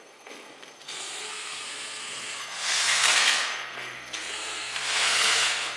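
Cordless drill/driver running on the terminal screws of a bank of large electrolytic capacitors, with two louder surges about a second long, around two and a half and four and a half seconds in.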